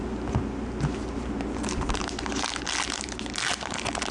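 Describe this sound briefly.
Foil wrapper of a baseball card pack being torn open by hand, crinkling and crackling.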